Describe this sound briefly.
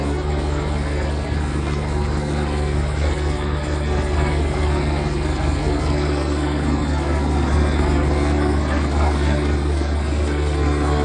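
Helicopter hovering overhead, its rotor and engine making a steady, loud drone.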